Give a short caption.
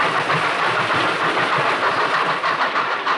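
An unseen passing train, its wheels clattering over the rail joints in a quick, even rhythm that fades.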